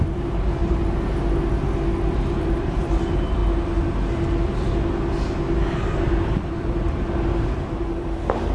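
Paris Métro line 10 train running in the tunnel: a steady rumble with a constant hum and no change in level, and one short click near the end.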